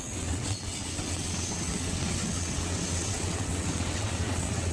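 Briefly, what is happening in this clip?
Freight cars of a mixed freight train (boxcars, covered hoppers and tank cars) rolling past close by: a steady rumble of steel wheels on rail with a rapid run of clacks as the wheels cross the rail joints.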